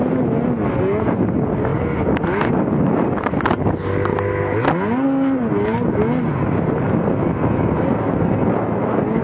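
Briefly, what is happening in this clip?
Snowmobile engine running under constantly changing throttle while riding through deep powder, its pitch wavering up and down.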